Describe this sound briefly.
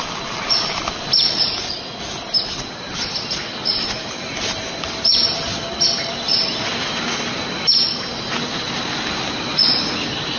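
Hummingbirds chipping.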